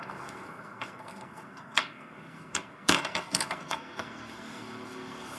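Plastic action figure handled on a wooden tabletop: a few scattered clicks and knocks, then a quick run of clacks starting about two and a half seconds in, the first the loudest.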